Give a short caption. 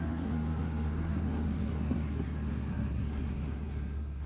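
ATV engine running steadily, heard from on board as it climbs a grassy hillside.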